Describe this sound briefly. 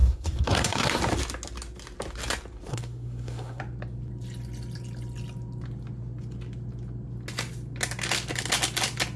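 Cooking at an electric hob: handling clatter and a few knocks and clinks, over a steady low hum from the cooktop.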